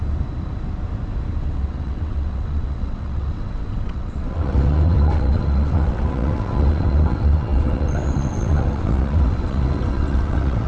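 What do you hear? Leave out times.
Melbourne tram running on the St Kilda Road tracks.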